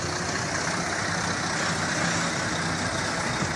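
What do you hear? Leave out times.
Heavy diesel logging truck loaded with sawn timber, its engine running steadily as it drives slowly along a rough dirt road, getting louder as it comes close.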